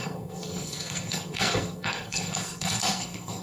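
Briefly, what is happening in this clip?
Scattered plastic clicks and rattles from fingers handling the tool-free removable locking mechanism inside a central vacuum retractable-hose valve.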